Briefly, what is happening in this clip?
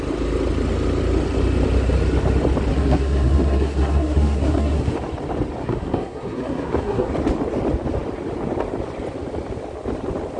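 Motorcycle engine running as the bike rides along and picks up speed, with wind buffeting the microphone.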